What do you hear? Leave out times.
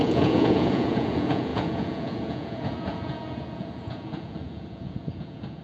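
Hakone Tozan Railway 1000-series "Bernina" electric train approaching, passing close by and running away, its wheels clicking over the rail joints.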